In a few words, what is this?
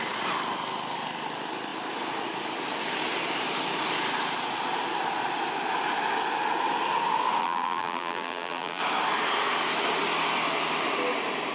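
background noise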